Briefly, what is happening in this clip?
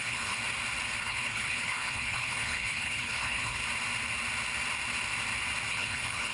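Noble M400 cruising steadily, heard through a camera mounted on its nose: a constant loud rush of wind and road noise, with the engine faint beneath it.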